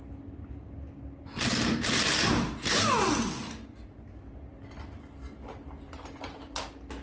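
Impact wrench run in three short rattling bursts, the last winding down with a falling whine, while brake caliper bolts are undone. A few light metallic clinks follow near the end.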